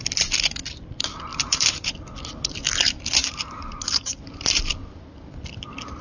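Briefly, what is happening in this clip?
50p coins clinking as they are handled and set down one after another.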